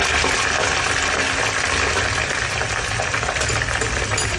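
Raw potato fries sizzling and crackling in hot oil in a saucepan, freshly added; the sizzle slowly dies down.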